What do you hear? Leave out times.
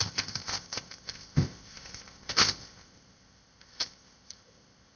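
Thin plastic stencil sheets in clear plastic sleeves rustling and crinkling as they are handled, in a few short crinkles with quiet between.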